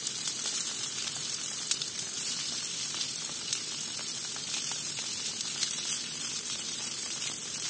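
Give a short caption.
Food sizzling on the fire.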